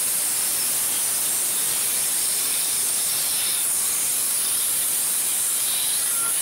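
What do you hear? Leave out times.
Angle grinder with a small cut-off wheel cutting through the steel shell of an old propane tank: a loud, steady, high-pitched cutting noise.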